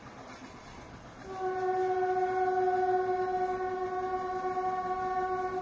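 Train horn sounding one long, steady blast on a single note, starting about a second in and ending near the end.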